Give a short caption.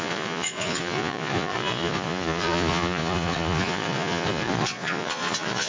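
Large hand shears cutting thin sheet steel.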